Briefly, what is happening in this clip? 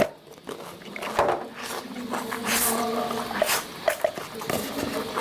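Close-miked eating sounds: wet chewing and slurping of a mouthful of noodles eaten by hand, crunchy bites of fresh cucumber, and sharp clicks of fingers and food against a metal tray.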